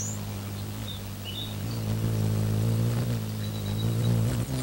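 Hummingbird wings humming steadily while hovering, a low buzzing hum that wavers slightly in pitch, with a few short, high bird chirps over it.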